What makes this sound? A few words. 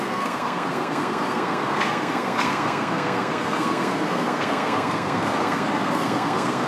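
ambient noise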